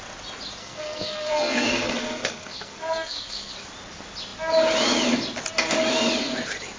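Electric drive motor of a remote-controlled rotating dome whirring in several short bursts, its pitch rising and falling as the dome starts and stops turning, with a few sharp clicks in between.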